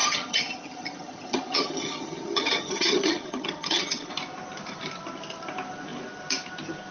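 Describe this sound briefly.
Metal lid of a pressure cooker being fitted onto the pot and locked by its handles: a series of sharp metallic clanks and clicks.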